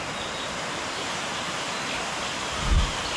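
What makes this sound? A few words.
wind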